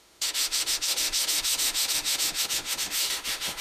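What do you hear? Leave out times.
Hand sanding and rubbing over the bondo-filled steel oil pan, with a few squeaky strokes.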